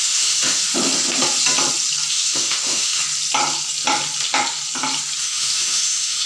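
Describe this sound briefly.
Garlic and sliced onion sizzling in hot oil in a nonstick kadai.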